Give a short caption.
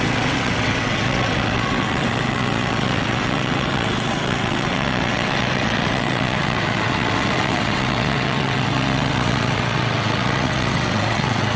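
Diesel engine of a heavy-haul truck rig carrying a Shinkansen car, running steadily as the rig rolls slowly past.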